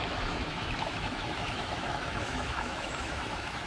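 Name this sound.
creek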